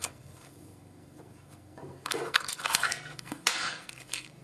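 Plastic slime packaging being handled: a run of crinkling and crackling clicks, starting about two and a half seconds in and lasting about two seconds.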